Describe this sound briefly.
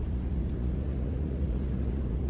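Steady, low rushing of high river water pouring out from a dam's outflow below a power station.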